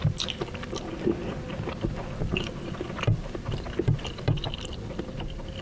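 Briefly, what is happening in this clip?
A person chewing and biting food close to the microphone, a run of small wet mouth clicks and smacks.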